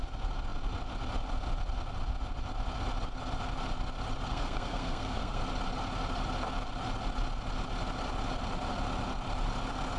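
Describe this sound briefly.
Large truck engine idling steadily: a continuous low hum with a steady tone in it.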